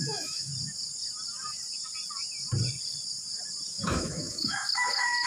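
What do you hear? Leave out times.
Rooster crowing faintly several times over a steady high insect buzz, with a few knocks in between.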